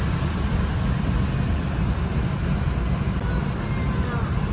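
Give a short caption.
Steady low rumble of a car driving through a road tunnel, heard from inside the cabin: tyre and engine noise at cruising speed.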